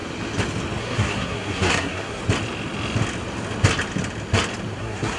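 Boeing 717 landing rollout heard from the cockpit: a steady rush of engine and rolling noise as the jet decelerates on the runway with reverse thrust selected, broken by light thumps about every two-thirds of a second.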